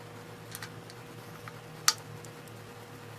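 A few sharp metal clicks as oiled steel hydraulic lifters are handled and set into the lifter bores of a Ford 4.0L OHV V6 block, four separate ticks with the loudest about two seconds in, over a faint steady hum.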